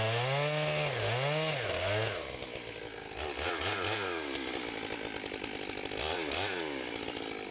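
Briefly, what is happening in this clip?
Stihl MS661 91 cc two-stroke chainsaw bucking Douglas fir logs, its engine climbing and falling in short cuts.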